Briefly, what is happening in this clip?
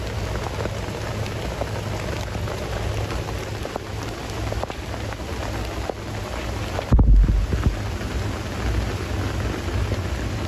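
Steady rain falling, an even hiss of many drops.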